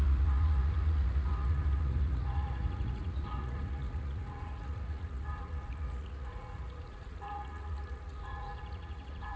overath, immekepplerteich, small bridge, bells - overath, immekepplerteich, small bridge, bells 02
früher abend, auf brücke über kleinem fluss, wasserplätschern, flugzeugüberflüge (anflugschneise flghf köln/ bonn), kirchglocken, strassenverkehr
soundmap nrw - social ambiences - sound in public spaces - in & outdoor nearfield recordings